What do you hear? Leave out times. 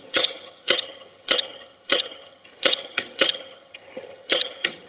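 Paintball markers firing.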